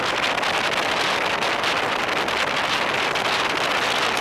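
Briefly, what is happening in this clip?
Steady rush of wind buffeting the microphone of a bicycle-mounted camera during a fast road-bike descent.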